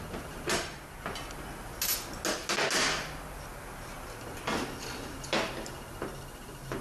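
Irregular small clicks and knocks of pliers and metal parts being handled on a 5L40E transmission valve body, about a dozen scattered taps, over a faint steady low hum.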